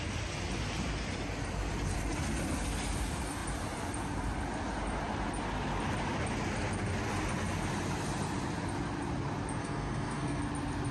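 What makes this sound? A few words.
traffic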